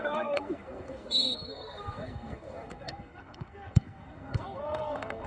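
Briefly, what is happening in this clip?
Referee's whistle.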